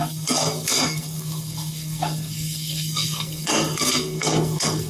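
A perforated metal skimmer scraping and stirring frying onion-tomato masala in a metal kadhai, with faint sizzling. Two scrapes come in the first second, then a quieter stretch, then four quick scrapes near the end, over a steady low hum.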